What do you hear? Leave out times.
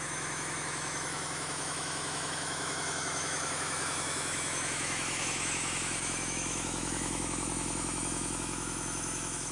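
Freshly rebuilt Doosan D34P four-cylinder turbo-diesel engine idling steadily on a test run.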